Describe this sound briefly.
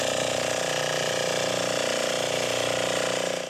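Fishing boat's engine running steadily at speed, heard from on board, with a steady rapid mechanical beat.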